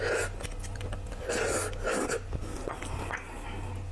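Loud slurping as marrow is sucked from a braised beef marrow bone: several noisy sucking bursts in the first half, then two short sharp clicks near the end.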